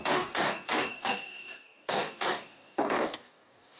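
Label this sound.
hammer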